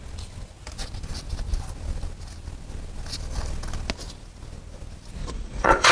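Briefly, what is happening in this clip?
Small clicks, taps and rustles of gloved hands refitting the coolant drain fittings on a motorcycle engine.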